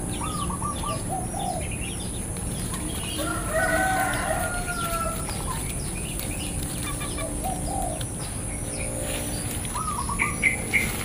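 Birds calling outdoors: short chirping calls repeating every second or two, with a rooster crowing once about three and a half seconds in, over a steady high hiss.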